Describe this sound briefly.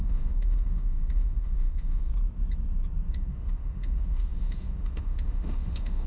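Steady low rumble of a car driving along a suburban road, with a few faint clicks.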